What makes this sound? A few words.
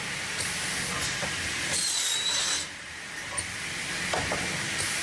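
cross-cut saw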